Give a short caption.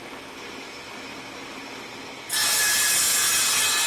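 Table saw running steadily and crosscutting 3/4-inch oak, with three louder cuts as the blade goes through the wood.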